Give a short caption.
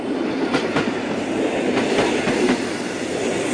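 EN57 electric multiple unit passing close by, its wheels clattering over the rail joints.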